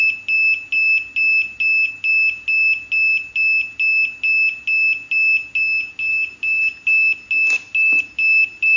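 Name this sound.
buzzer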